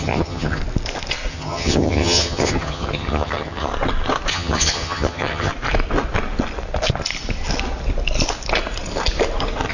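A person biting and chewing pieces of sauce-coated fried pork, with many quick, irregular clicks and crackles from the mouth and food.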